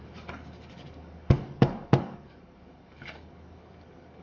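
Three sharp knocks about a third of a second apart, then a fainter one about a second later: hard objects knocking against each other or set down on the work table while handling containers of soap batter.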